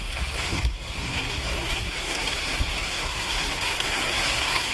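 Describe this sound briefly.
Rain beating on a car's windshield and roof, heard from inside the cabin, over a steady rumble of tyres and engine on the wet road.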